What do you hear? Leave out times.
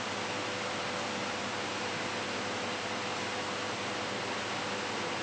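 Soft-serve ice cream machine running while its twist handle is held open to dispense: a steady fan-like rush with a constant hum underneath, from the machine's refrigeration and motors.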